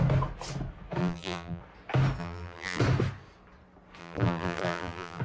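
A hard plastic carrying case being opened: its snap latches click open and the lid swings up. The result is a series of sharp plastic clicks and knocks, the loudest a little over one and a half seconds in.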